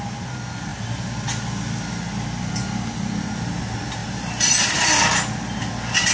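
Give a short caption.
Komatsu PC70-8 hydraulic excavator's diesel engine running steadily.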